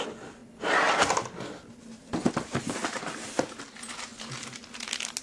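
Cardboard packaging rustling and scraping as a new chainsaw is pulled out of its box, then a quick series of hard plastic knocks and clunks as the saw is set down on a counter.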